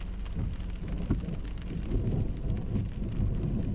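Thunder rumbling from a nearby lightning strike, swelling about halfway through, over steady falling rain.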